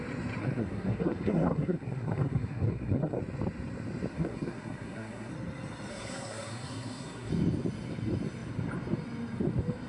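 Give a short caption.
Heavy diesel machinery at work, an excavator loading a tipper truck: a steady engine hum under load with uneven low knocks and rattles throughout.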